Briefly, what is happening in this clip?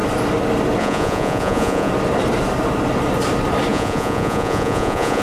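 KiHa 150 diesel railcar running along the track, heard from inside behind the cab: a steady diesel engine and wheel-on-rail rumble with a few faint clicks from the wheels.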